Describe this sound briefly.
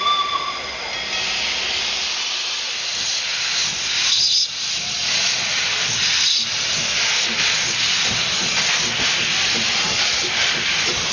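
Steam hissing steadily from a steam tram motor.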